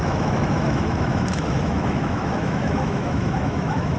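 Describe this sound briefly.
Small river boat's engine running steadily underway, a continuous low rumble with water and air noise over it.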